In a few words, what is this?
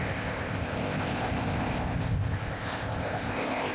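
engine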